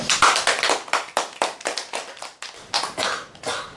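A small group applauding, with separate hand claps coming at an uneven pace.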